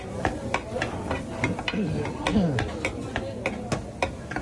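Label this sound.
griddle pan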